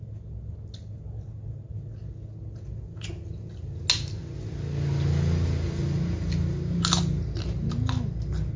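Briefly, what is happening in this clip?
Close chewing and mouth sounds of a person eating rice and fish with their fingers, with many small clicks and smacks scattered throughout.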